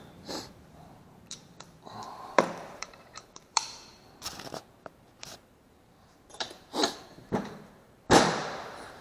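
Scattered clinks, knocks and scrapes of hand tools being picked up and a socket wrench being fitted onto a rocker stud of a Honda GXV160 cylinder head, with a louder clatter near the end.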